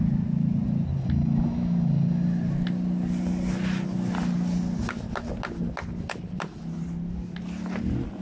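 An engine running steadily with a low hum, stopping near the end. About halfway through, six sharp knocks come in quick succession over about a second and a half.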